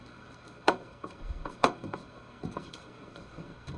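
Small screwdriver clicking and ticking against plastic DIN-rail terminal blocks while wires are landed, with two sharper clicks about one and two seconds in and a soft low bump between them.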